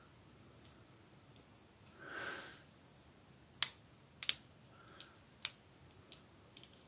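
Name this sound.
lock pick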